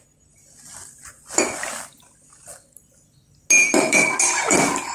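Metal spoon stirring coffee in a ceramic mug, clinking quickly against the sides at about four strikes a second, starting about three and a half seconds in after a mostly quiet stretch.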